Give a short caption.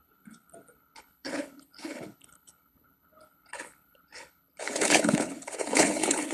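Crunching bites of Oishi spicy prawn crackers.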